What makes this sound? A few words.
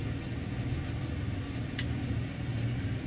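hum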